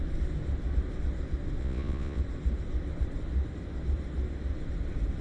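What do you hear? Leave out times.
Steady low background rumble of a quiet room.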